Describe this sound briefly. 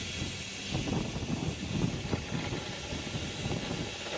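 Suction hose hissing steadily as it sucks spilled engine oil out of a diesel engine's valley.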